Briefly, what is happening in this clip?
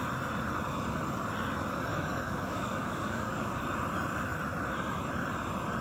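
Handheld gas cooking torch burning at full flame with a loud, steady rushing hiss as it sears a steak.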